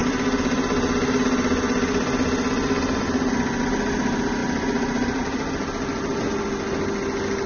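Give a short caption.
Multi-needle single-head computerized embroidery machine running at stitching speed: a steady, rapid mechanical running with a constant hum.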